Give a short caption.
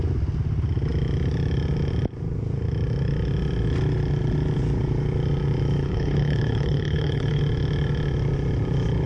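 Dirt bike engine running steadily.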